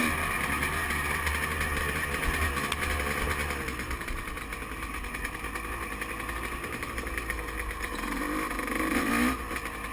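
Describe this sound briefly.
Dirt bike engine running as the bike rides along a trail.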